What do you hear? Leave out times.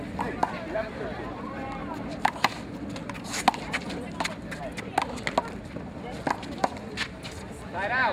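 One-wall handball rally with a Sky Bounce big blue ball.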